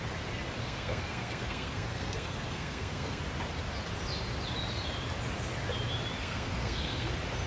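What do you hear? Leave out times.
Outdoor ambience at dusk: a steady hiss of background noise with many short, high bird chirps and calls scattered throughout.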